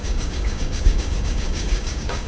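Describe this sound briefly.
Close-up rubbing and handling sounds on skin or hair.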